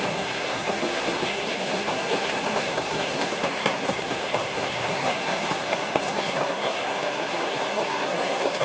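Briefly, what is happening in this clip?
Freight train of open gondola wagons rolling past close by, its wheels clattering steadily over the rails.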